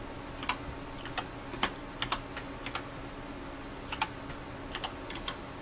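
Computer keyboard typing: a short run of single key clicks, unevenly spaced and faint.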